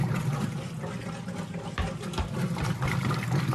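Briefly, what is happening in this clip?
Whirlpool direct-drive top-load washer agitating during its rinse: the motor runs steadily while the agitator churns the water in the tub.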